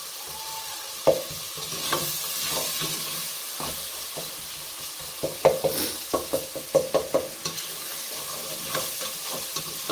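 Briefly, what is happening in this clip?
Tomato-onion masala with freshly added spices sizzling in oil in an aluminium pot while a slotted spoon stirs and scrapes through it.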